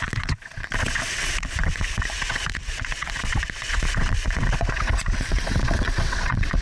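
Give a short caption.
Waterfall pouring close by.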